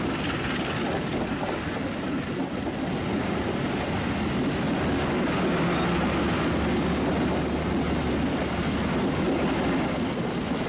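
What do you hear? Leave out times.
Train passing close by at speed.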